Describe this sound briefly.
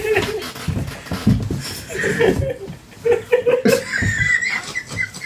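Two people laughing hard in uneven bursts, with wheezing and chuckling between them.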